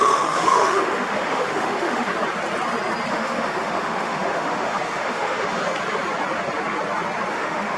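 Steady, even outdoor background hiss with no clear single source. A steady tone dies away about half a second in.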